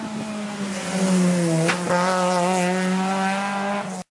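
Rally car engine running at high revs as the car goes by on the stage, its pitch dipping about one and a half seconds in with a short sharp crack, then holding steady until the sound cuts off suddenly.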